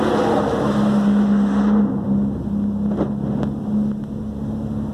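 Steady motor hum with a low droning pitch, over a haze of street noise that eases about one and a half seconds in; two faint ticks near the middle.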